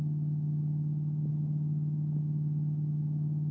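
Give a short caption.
Motorboat engine running steadily under way while towing, a constant low drone.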